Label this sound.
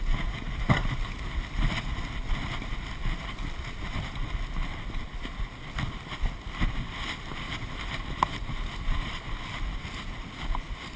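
wind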